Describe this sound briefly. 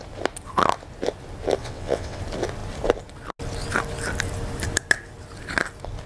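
Close-miked biting and chewing of a Milkybar white chocolate bar.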